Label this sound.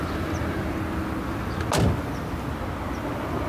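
car door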